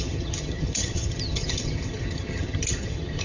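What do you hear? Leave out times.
Hand pruning shears snipping twigs and leaves on potted ficus bonsai.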